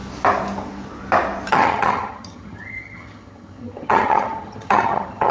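Metal whisk clinking sharply against a glass mixing bowl as biscuit batter is stirred, in two runs of strikes each with a short ring.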